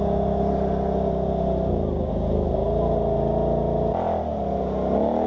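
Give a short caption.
ATV engine running hard on a trail. Its pitch dips and climbs back several times as the throttle is eased off and opened again.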